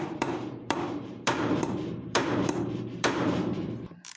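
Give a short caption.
Metal-on-metal tool work on engine parts.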